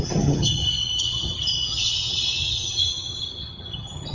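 Basketball sneakers squeaking on a hardwood gym floor: many short, sharp, high squeaks overlapping and stopping abruptly, with a few dull thumps in the first second.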